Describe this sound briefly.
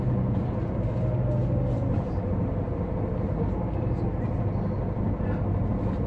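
Inside the cabin of a Solaris Urbino 12 III city bus: its DAF PR183 diesel engine runs steadily through a ZF six-speed automatic gearbox, which the uploader describes as wrecked.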